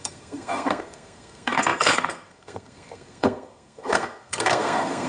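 Metal hand tools (wrenches, sockets and Allen T-handles) being picked up and set down on a workbench, clinking and clattering in several separate bursts, the last one drawn out for about a second near the end.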